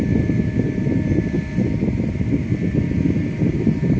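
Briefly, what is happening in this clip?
Wind buffeting the microphone in an uneven low rumble, over a faint steady hum from a running oil-well pumpjack's drive.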